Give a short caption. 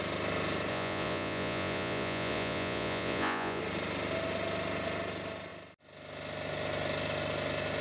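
1941 Hv3 steam locomotive, wood-fired, running close by with a steady mechanical hiss and chuff mixed with a steady hum.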